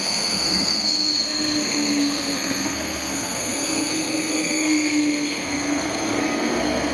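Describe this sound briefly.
TGV high-speed trains passing at low speed.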